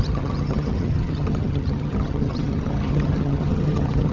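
A bicycle rolling along a rough road, heard from a camera on the handlebars: a steady low rumble of wind and tyre noise on the microphone, with scattered small clicks and rattles from the bike. The rumble grows a little louder about three seconds in.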